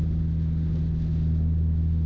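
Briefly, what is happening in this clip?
Nissan Skyline GT-R R32's twin-turbo straight-six droning steadily inside the cabin while driving, its note shifting several times as the car changes speed, over a hiss from the rain-soaked road.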